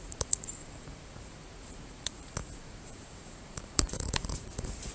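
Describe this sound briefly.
Small bell on a kitten's collar giving irregular light clicks and brief tinkles as the kitten moves, with soft rustling on bedding.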